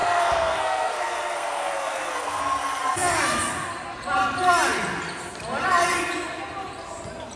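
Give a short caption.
Basketball game in a gym hall: the ball bouncing on the court with sharp hits.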